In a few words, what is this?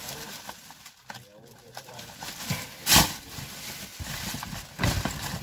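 plastic bag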